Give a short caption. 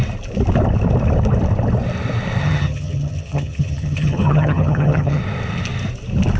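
Scuba diver breathing through a regulator, heard through a camera's underwater housing.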